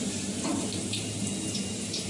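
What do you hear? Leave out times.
Battered onion rings deep-frying in hot oil in a steel wok, with a steady bubbling sizzle.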